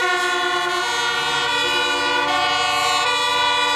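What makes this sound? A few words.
siren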